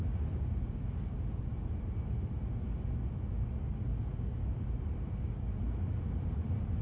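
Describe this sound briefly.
Hayabusa Shinkansen train running at high speed, heard from inside the passenger cabin as a steady low rumble.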